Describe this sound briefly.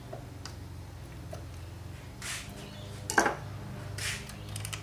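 Light clicks and rattles of hands handling the metal throttle linkage and cables on a motorcycle's carburettor bank.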